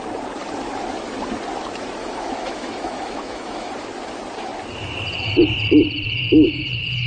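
Hyenas calling: three short low hoots, then a longer call that rises and holds. Under them a steady high insect trill sets in about halfway.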